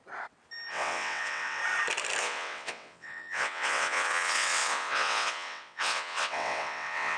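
Cordless drill driving pocket screws into wooden trim boards in about four runs of a second or two each. The motor whines steadily under the noise of the screws biting into the wood.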